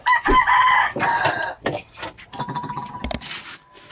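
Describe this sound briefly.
Cooked freshwater snails being eaten by hand: loud slurps as the meat is sucked from the shells, with sharp clicks of shells against the dishes.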